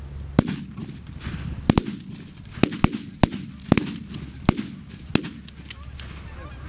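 A volley of about nine shotgun blasts from several guns over some five seconds, two of them almost together, with a fainter shot near the end. Geese honk between the shots.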